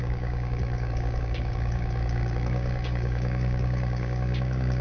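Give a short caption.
Toyota GR Supra (A90) idling steadily through its stock exhaust in Sport mode with the exhaust valve open.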